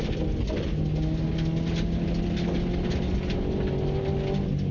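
Subaru rally car's flat-four engine heard from inside the cabin, pulling steadily in one gear, its note climbing slowly from about a second in, over the noise of gravel under the tyres.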